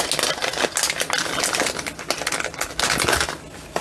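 Small plastic packet crinkling and rustling as it is handled, in a rapid run of crackles that thins out near the end.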